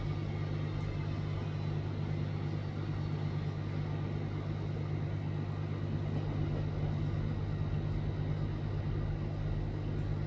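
A motor running steadily, giving a constant low drone.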